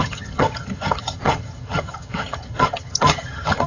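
Handheld OXO can opener being cranked around the rim of a can, giving a string of irregular sharp clicks as the knob is turned.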